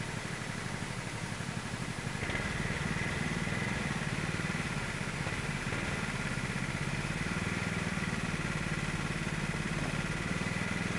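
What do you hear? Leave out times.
Racing kart engine running steadily, with other karts' engines close by.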